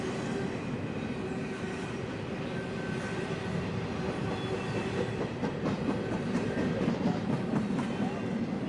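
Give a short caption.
Double-stack intermodal container train rolling past: a steady rumble of steel wheels on the rails with some clickety-clack, and thin ringing tones coming and going over it.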